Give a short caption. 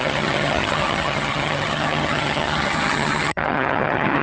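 Tubewell water gushing from a pipe outlet and splashing into a brick tank: a loud, steady rush.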